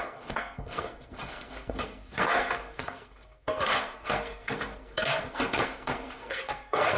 Sound effects > Objects / House appliances
metal pans handling and tweaking
Tweaking a pile of 3 metal pans (1 pizza pan and 2 cake pans). Recorded with Zoom H2.